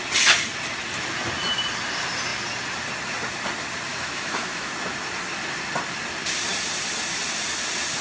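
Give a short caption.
Conveyor and palletizing machinery running with a steady mechanical din.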